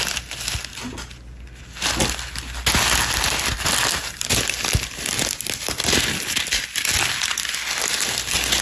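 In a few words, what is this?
plastic bag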